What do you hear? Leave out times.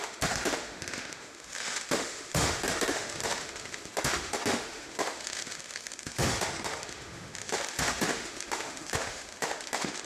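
Consumer fireworks going off close by in rapid runs of sharp bangs and crackles.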